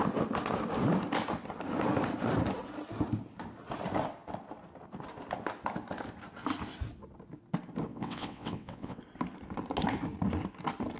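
Cardboard packaging and a thin clear plastic tray being handled during an unboxing: irregular crinkling, rustling and scraping with small clicks, dying down briefly about seven and a half seconds in.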